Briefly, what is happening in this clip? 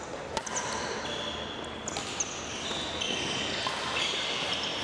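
Sports hall ambience: many short, high squeaks of athletic shoes on the hardwood floor, with a few sharp taps and voices in the background, all ringing in a large echoing gym.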